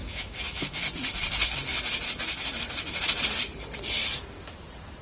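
Salt shaken from a canister into a saucepan of rice and water: a fast, fine patter of falling grains, with a denser pour about four seconds in before it stops.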